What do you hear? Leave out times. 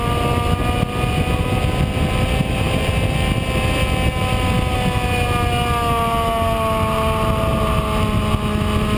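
Electric motor and pusher propeller of a Bixler RC foam plane heard from its onboard camera.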